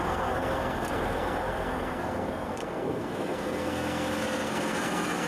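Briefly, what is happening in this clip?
Diesel multiple-unit trains running: a TransPennine Express unit pulling away with a low engine hum and a faint high whine slowly rising.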